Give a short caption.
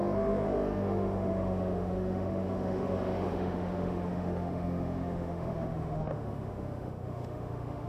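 Motor scooter engine idling at a stop.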